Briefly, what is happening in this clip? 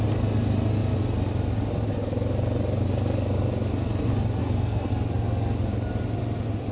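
Single-cylinder ATV engine running steadily as the quad rides along a dirt trail, heard from the rider's seat.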